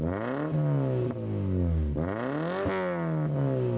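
1990 Toyota Sera's 1.5-litre inline-four revved twice from idle, its pitch climbing and falling back each time: a short blip, then a longer rev about two seconds in. A sharp click comes at the top of the second rev.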